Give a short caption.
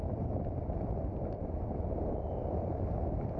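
Wind buffeting an action camera's microphone, with a downhill mountain bike's tyres rumbling over a dirt track at speed. A few sharp clicks and rattles from the bike come through.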